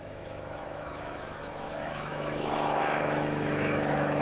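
Piston propeller engine of a low-flying crop-spraying airplane, growing steadily louder as the plane approaches on a spray pass.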